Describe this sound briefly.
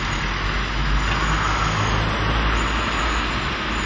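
Road traffic noise.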